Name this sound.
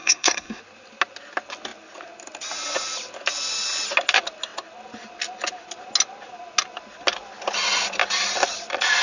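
cordless screwdriver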